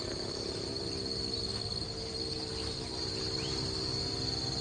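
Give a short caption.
Steady, continuous high-pitched drone of an insect chorus.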